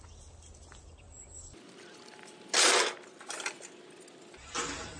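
One sudden sharp bang about two and a half seconds in, followed by a couple of fainter knocks.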